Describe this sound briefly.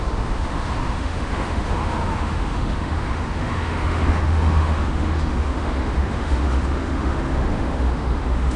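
Road traffic: cars driving past on a city street one after another, each swelling and fading.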